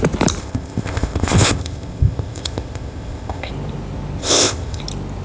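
A person chewing and biting food close to the microphone, with sharp crunchy clicks in the first two seconds. A short hiss-like noise comes about four and a half seconds in.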